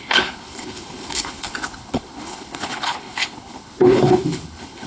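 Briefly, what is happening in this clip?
Hands handling small plastic and metal parts and a cotton swab.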